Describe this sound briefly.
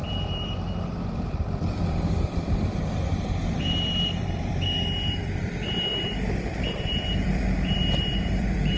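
Kubota SVL90 compact track loader's four-cylinder diesel engine running.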